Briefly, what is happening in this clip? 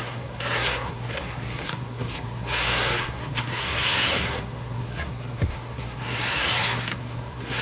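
Silicone spatula stirring dry flour, sugar and cinnamon in a glass mixing bowl.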